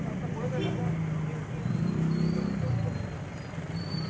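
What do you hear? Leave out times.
Men's voices talking over a steady low vehicle-engine hum.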